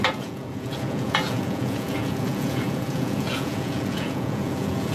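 Egg fried rice sizzling in a wok while a metal wok ladle stirs and scrapes it, with a few sharp scrapes of the ladle against the pan, over a steady low hum.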